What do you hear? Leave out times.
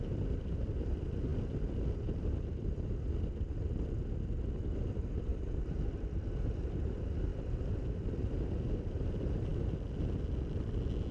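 Open three-wheeler cyclecar driving steadily on the road: engine running under a constant rush of wind and rumble over the car-mounted microphone.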